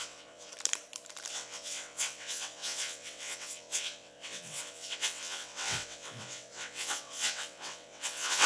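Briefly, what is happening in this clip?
Trading-card pack wrapper crinkling as it is torn open.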